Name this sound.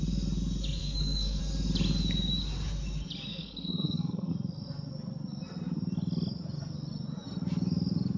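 serval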